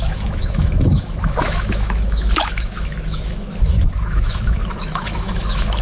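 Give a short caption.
Paddle strokes and water splashing from a small boat being paddled, over a low steady rumble.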